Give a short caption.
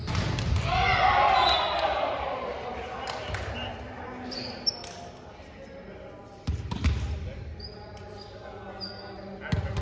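Indoor volleyball rally sounds in an echoing gym: the ball struck again and again and hitting the floor.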